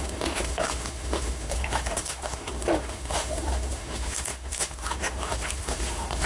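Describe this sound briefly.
Close-miked eating sounds: a person biting and chewing crunchy raw lalapan greens.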